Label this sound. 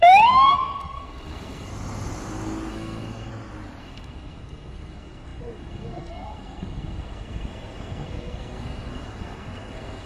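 police siren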